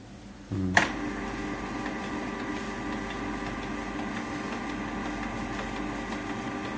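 Canon MP287 inkjet printer starting a print job: a short burst of motor noise about half a second in, then its paper-feed and carriage motors running steadily with a hum of several level tones.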